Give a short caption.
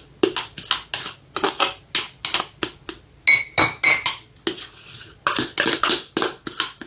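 Metal spoon scraping and knocking against a ceramic bowl and mug while thick Greek yogurt is spooned out: rapid small clicks and scrapes.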